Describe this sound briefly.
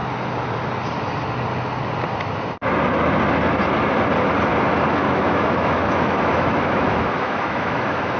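Road traffic noise.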